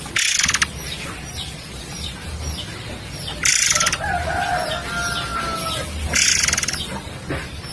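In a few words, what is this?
songbird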